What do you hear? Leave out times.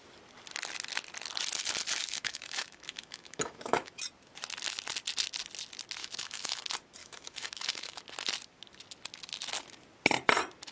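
Foil trading-card packs crinkling and being torn open by hand, with cards shuffled out of them; irregular rustling bursts with a few sharper snaps.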